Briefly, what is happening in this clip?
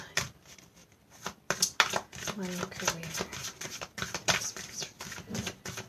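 A deck of tarot cards being shuffled by hand: a run of quick, irregular card clicks and slaps.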